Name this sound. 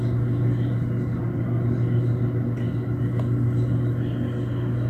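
machine hum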